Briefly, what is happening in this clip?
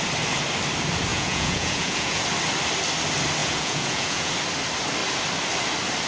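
Hailstorm: hail and rain pelting the ground and nearby surfaces in a dense, steady hiss.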